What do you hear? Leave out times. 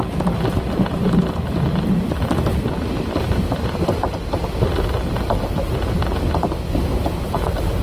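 Inside a diesel railcar running at speed: a steady low rumble and drone of wheels on rail, with scattered clicks and knocks from the track.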